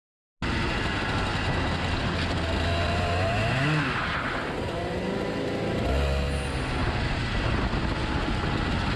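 Two-stroke kart engine heard onboard, revving up, dropping off around four seconds in, then picking up again about five and a half seconds in. It cuts in suddenly after a moment of silence under half a second in.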